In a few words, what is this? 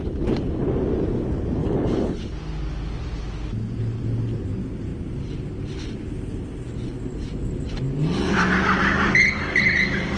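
wind noise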